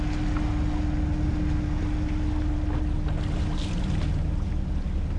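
Steady low machine rumble with a constant hum that fades out about four seconds in, over water sloshing and splashing in tubs of live fish, with a louder splash about three and a half seconds in.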